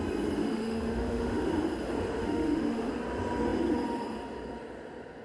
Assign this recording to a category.
Sound effects > Vehicles